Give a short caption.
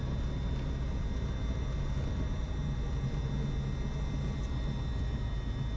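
Diamond DA20 light aircraft's piston engine and propeller running at idle, heard inside the cockpit during the landing rollout: a steady low rumble with a thin, steady high tone over it.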